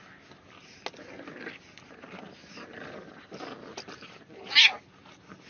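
A cat gives one short, sharp, high cry about four and a half seconds in, after some quieter scattered noises.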